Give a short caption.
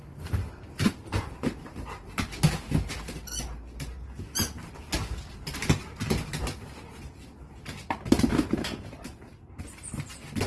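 Dog playing with toys on a hard floor: a string of thuds and scuffles.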